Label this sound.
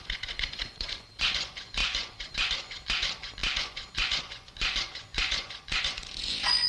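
typewriter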